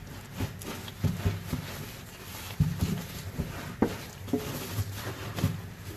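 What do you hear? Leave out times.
Wet foam sponges squeezed and pressed by hands in nitrile gloves in a stainless steel sink, squelching, with water crackling and dripping as it is pressed out.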